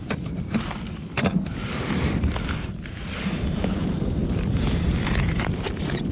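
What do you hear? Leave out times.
Rustling of winter clothing and handling noise close to the microphone as a perch is unhooked over an ice hole, with scattered clicks and taps and a steady low wind rumble.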